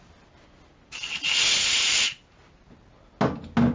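Compressed-air blow gun giving a single blast of about a second, a loud hiss, clearing swarf from a freshly tapped hole in a workpiece held in the lathe chuck. Two sharp knocks follow near the end.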